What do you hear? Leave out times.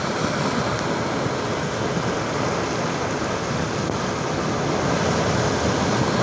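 Steady surf and wind noise on the microphone.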